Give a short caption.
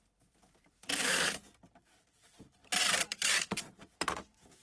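Packing tape being pulled off a handheld tape gun onto a cardboard shipping box: two loud tape screeches.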